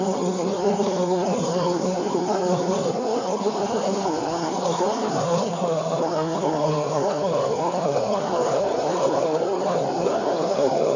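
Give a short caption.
A Cessna 208 Caravan's Pratt & Whitney PT6A turboprop engine and propeller droning steadily, heard from inside the cabin as the plane rolls out and taxis after landing.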